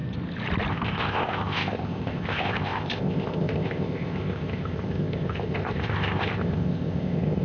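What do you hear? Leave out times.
A motor hums steadily throughout.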